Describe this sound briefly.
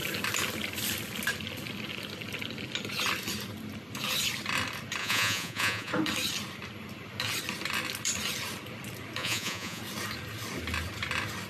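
A stainless-steel ladle stirring sweet potato chunks in a pot of liquid, clinking and scraping against the pot again and again.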